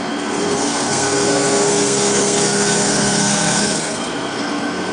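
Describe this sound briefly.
Industrial gear-machining noise.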